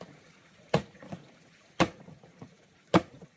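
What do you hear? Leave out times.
Machete chopping into a green bamboo pole to cut a notch around it.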